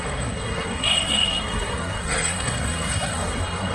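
City street traffic: cars and vans moving slowly past at close range, a steady rumble of engines and tyres, with a brief high-pitched toot about a second in.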